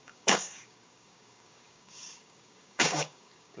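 A baby sneezing twice, two short sharp sneezes about two and a half seconds apart, followed near the end by an adult voice saying what sounds like "bless you".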